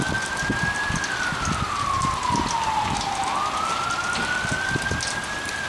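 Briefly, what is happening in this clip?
Emergency vehicle siren wailing: a slow rise in pitch, a brief hold.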